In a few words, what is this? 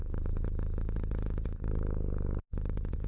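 cat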